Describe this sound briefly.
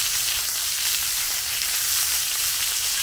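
Food frying in a cast-iron grill pan on a wood-burning stove.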